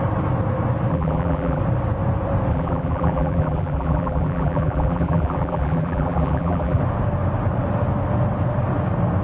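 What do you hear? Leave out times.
Steady road and engine noise heard inside a moving car's cabin while driving through a road tunnel, with a faint whine that rises slowly in pitch.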